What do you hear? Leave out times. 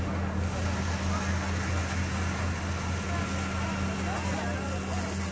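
A vehicle engine running steadily with a low, slightly pulsing hum, with faint voices in the background.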